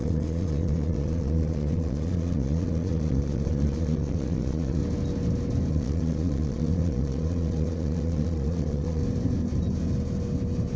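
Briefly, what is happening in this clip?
Cabin noise inside a ScotRail Class 170 Turbostar diesel multiple unit drawing into a station: a steady low rumble from the underfloor diesel engines and running gear, with a constant mid-pitched hum.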